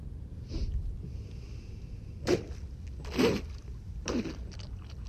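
Electric RC racing catamaran's brushless motor and propeller in short blasts of throttle, three about a second apart, then running on as the boat pulls away across the water with a steady whine and spray hiss. Wind rumbles on the microphone throughout.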